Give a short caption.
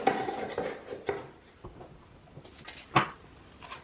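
Wooden pieces handled and fitted by hand: scattered knocks and some rubbing of wood on wood.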